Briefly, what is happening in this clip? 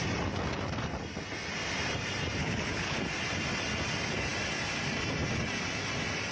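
Typhoon-force wind and driving rain roaring on the microphone, a loud, dense roar that swells and dips in gusts.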